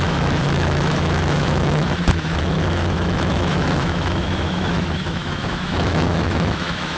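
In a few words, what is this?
quadcopter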